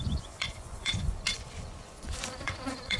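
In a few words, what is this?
knocking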